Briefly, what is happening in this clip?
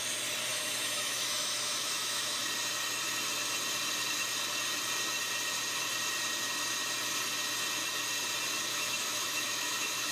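Brake lathe running steadily, with its twin cutting bits skimming both faces of a spinning brake rotor on fast feed. The sound is a steady whir with a high ringing tone running through it.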